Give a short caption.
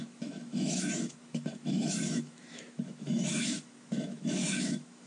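Victorinox Tinker's stainless steel blade stroked along a Norton fine India sharpening stone to refine the burr after the edge bevel was laid back.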